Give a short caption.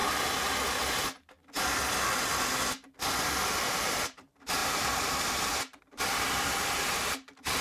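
Ryobi One+ HP brushless impact driver (PBLID01) hammering nuts tight, one after another.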